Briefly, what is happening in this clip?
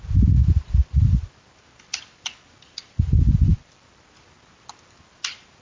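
Computer keyboard typing in short spells: scattered sharp key clicks, with three brief low thumps.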